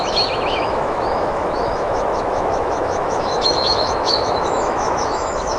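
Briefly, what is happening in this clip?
Steady outdoor ambience: an even hiss throughout, with birds chirping and rapid, high trills over it.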